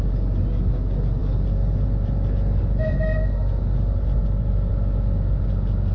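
Blackpool open-top electric tram running along its track, a steady low rumble heard from the open top deck. A short high tone sounds briefly about two and a half seconds in.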